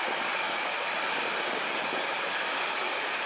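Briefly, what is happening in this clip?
Freight train of container-laden flat wagons rolling past at close range: a loud, steady noise of steel wheels running on the rails.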